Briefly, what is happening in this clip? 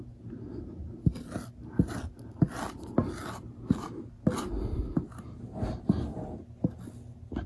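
Cornstarch crunching and squeaking as a spatula pats and presses it into a mound on a plate.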